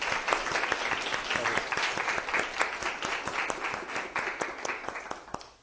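Audience applauding, a dense run of hand claps that thins out and stops shortly before the end.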